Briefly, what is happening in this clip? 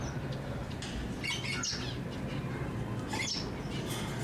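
Male Alexandrine parakeet giving about five short, harsh squawks at irregular intervals, a sign of agitation, as the bird gets very angry. A steady low hum runs underneath.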